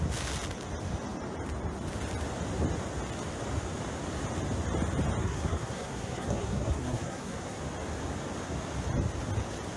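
Hurricane Ida's winds and driving rain, a dense, loud rush with uneven gusts that batter the microphone.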